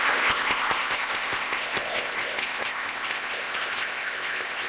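Studio audience applauding steadily, with a few faint voices beneath it.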